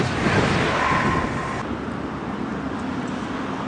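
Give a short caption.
Steady rumble of road traffic.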